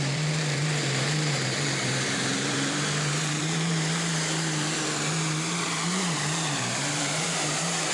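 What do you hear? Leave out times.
Super Farm class pulling tractor's turbocharged diesel engine running flat out under load as it drags the weight-transfer sled.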